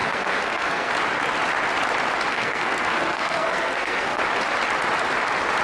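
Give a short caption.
Concert audience applauding: dense, sustained clapping.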